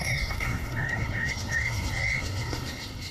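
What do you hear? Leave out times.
Birds chirping.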